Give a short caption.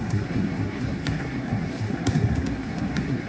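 Computer keyboard keys clicking irregularly as a word is typed, over a steady low background rumble.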